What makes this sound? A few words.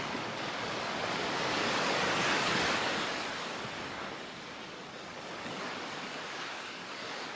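ocean waves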